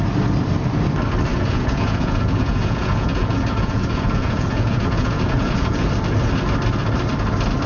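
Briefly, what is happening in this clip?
Train hauled by a V36 diesel locomotive running along the track, a steady low rumble of the diesel engine and wheels with no change in pace.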